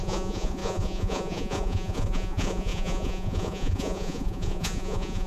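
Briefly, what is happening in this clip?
Scissors snipping through brown pattern paper: an irregular run of short, crisp cuts with paper rustle, a few louder snips along the way.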